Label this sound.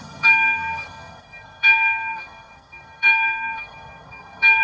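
crossing bell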